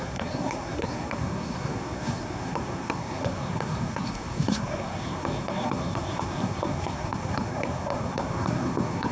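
A metal-bladed hand tool knocking on bamboo sticks in a series of sharp taps. They come irregularly at first, with a short pause, then settle into an even run of about four taps a second in the second half.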